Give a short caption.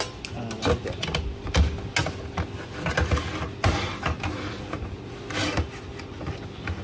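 Sheet-metal cover of a CCTV DVR being handled and fitted over the recorder's chassis on a table: irregular clicks, taps and metallic knocks.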